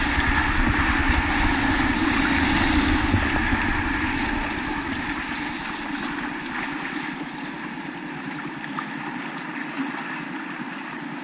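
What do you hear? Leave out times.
Fast whitewater river rushing and splashing around a kayak, heard close up from the boat, with wind buffeting the microphone.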